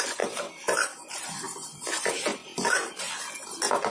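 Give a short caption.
Hands kneading soft dough in a stainless steel bowl: irregular knocks, scrapes and metallic clinks as the dough is pressed and turned against the bowl.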